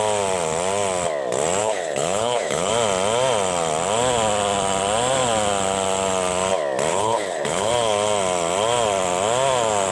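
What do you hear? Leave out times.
STIHL two-stroke chainsaw running at high revs while ripping lengthwise through a coconut palm log.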